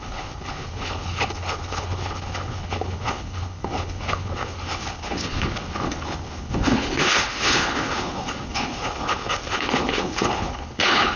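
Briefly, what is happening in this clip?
Ratchet wrench clicking in rapid runs as an 8mm valve-cover bolt is worked loose on an ATV engine, with metal clanks of the tool against the engine parts.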